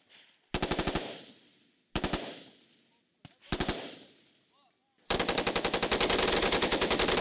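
Tripod-mounted belt-fed machine gun firing several short bursts, then one long burst of about three seconds; a fading echo trails each burst.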